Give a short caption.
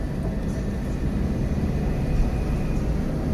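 Steady low rumble of a car's engine and tyres heard from inside the cabin while driving on a wet road.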